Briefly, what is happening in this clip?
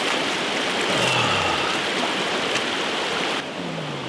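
Shallow stream flowing over stones.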